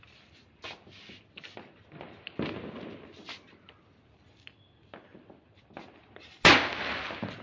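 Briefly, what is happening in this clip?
Firecrackers going off: many small, faint pops scattered throughout.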